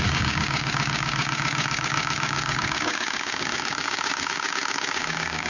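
Nikon D500 DSLR shutter firing in a continuous burst: a rapid, even run of clicks that keeps going without slowing, the sign of a buffer that is not filling up. A low rumble underneath drops away about halfway through, and a steady low hum comes in near the end.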